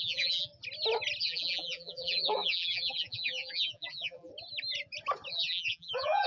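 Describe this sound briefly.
A flock of young Bhimavaram game-fowl chicks peeping constantly and rapidly while they peck at feed. Longer, lower calls from grown chickens break in several times.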